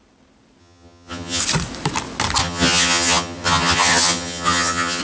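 Silence for about a second and a half, then irregular rustling, scraping and clicking of photo prints and a plastic sleeve being handled, loudest about four seconds in, dying away near the end.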